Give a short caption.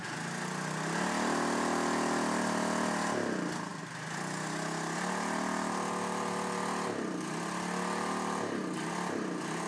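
Old four-stroke engine fitted to a late-1950s Lawn-Boy Loafer riding mower, running at a steady idle.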